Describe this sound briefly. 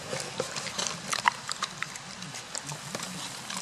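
A puppy gnawing on a rawhide chew: irregular clicks and crunches.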